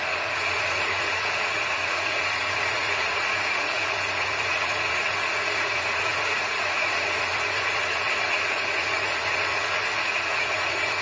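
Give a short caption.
Electric bench grinder running steadily with a low hum.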